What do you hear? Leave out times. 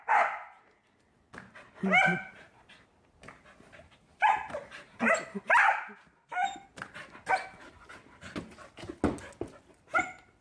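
A dog barking repeatedly at a balloon it is jumping for, the barks coming singly and in quick runs of two to four.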